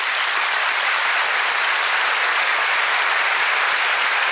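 Theatre audience applauding steadily at the end of a stand-up comedy routine.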